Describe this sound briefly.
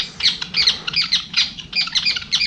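Birds calling in the treetops.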